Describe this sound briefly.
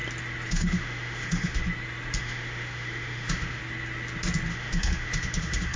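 Computer keyboard typing in several short bursts of keystrokes.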